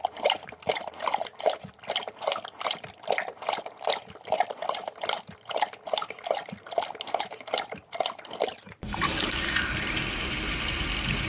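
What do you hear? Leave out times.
A boxer dog drinks water from a plastic water bottle.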